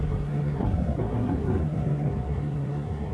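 A boat's motor running steadily underway, with wind rumbling on the microphone and a cluster of short slaps about half a second in.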